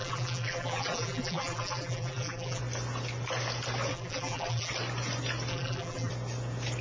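Water splashing and dripping in a kitchen sink as a wet Shih Tzu puppy shifts about in it, in scattered short splashes, with a steady low hum underneath.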